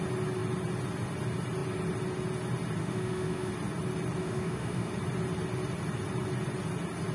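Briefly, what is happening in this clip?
Induction cooktop running with a steady fan hum and a thin constant tone, while chicken pieces sizzle in the pan.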